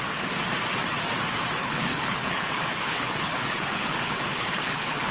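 Steady hiss of outdoor background noise with a faint, thin high-pitched whine.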